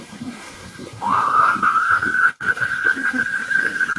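A faint, high whistling tone that slides up in pitch about a second in and then holds steady, with one brief dropout midway, over faint low background murmur.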